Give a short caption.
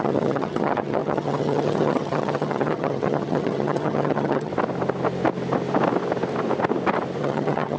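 Wind buffeting the microphone on the open observation deck of the moving Twilight Express Mizukaze train, over the train's steady running noise with a low drone.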